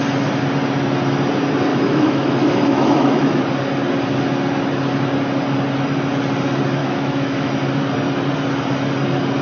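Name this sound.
machine hum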